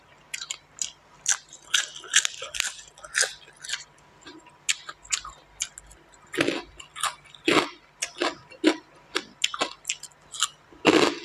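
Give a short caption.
A person chewing crunchy raw vegetables (a lettuce leaf and green papaya salad) close to a clip-on microphone.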